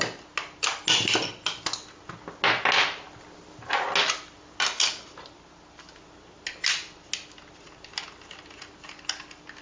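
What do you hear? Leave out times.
Clicks, knocks and clatter of small hard plastic and metal parts being handled: an RC car's plastic chassis, parts and tools worked on by hand.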